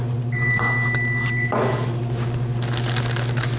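Small knife tapping on a plastic cutting board as fresh cranberries are cut in half: two sharp taps about a second apart, with faint crinkling of a plastic produce bag. A thin, steady high tone sounds for about a second between the taps, over a steady low hum.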